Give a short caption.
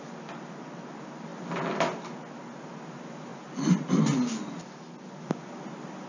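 Steady low hum of a small workshop with faint handling sounds as thickened epoxy putty is squeezed from a plastic bag into the hull seams.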